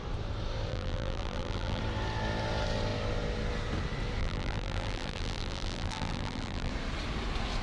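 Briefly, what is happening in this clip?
Street traffic on wet pavement: cars passing with tyre hiss on the wet road.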